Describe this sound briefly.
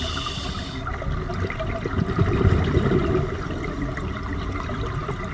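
Scuba regulator breathing underwater.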